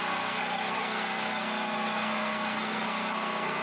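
Generator engine running at a steady speed, a constant droning hum.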